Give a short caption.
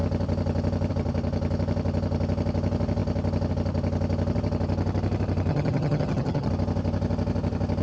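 2017 Moto Guzzi V7 III's air-cooled transverse V-twin idling steadily on a cold engine, with an even pulsing beat.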